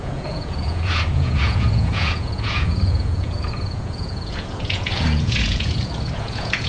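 Night-time room ambience: crickets chirping in a steady high trill over a low hum, with a few soft, short noises scattered through it.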